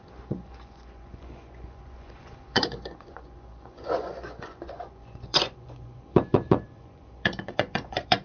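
A couple of sharp metal clinks as a steel dosing funnel is set on an espresso portafilter. Near the end comes a quick run of taps: the grinder's clear grounds container knocked against the funnel to shake out the ground coffee.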